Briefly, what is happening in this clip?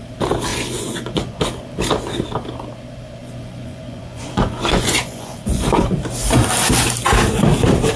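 Cardboard boxes being handled: flaps and sides scraping and rustling, with scattered knocks.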